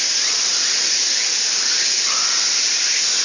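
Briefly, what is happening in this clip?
Steady high-pitched chirring of an insect chorus, even throughout, with a few faint short rising chirps underneath.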